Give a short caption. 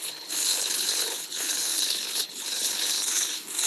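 Turning gouge cutting a large laminated wood blank spinning on a wood lathe: a rough, rapid chattering scrape over the lathe's steady running hum.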